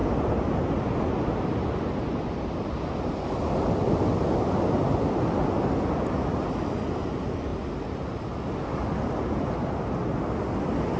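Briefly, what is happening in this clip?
Surf breaking on a sandy beach.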